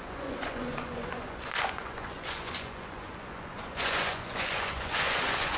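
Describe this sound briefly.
Plastic grocery bags and packets rustling and crinkling as they are handled.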